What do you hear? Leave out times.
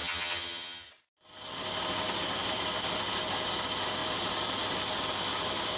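Milling machine spindle running while a drill bores clearance holes through a metal block, with mist coolant spraying onto the drill and some brief squeals and clicks from the cut.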